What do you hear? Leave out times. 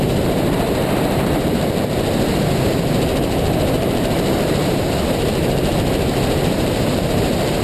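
Helicopter engine and two-bladed main rotor at lift-off.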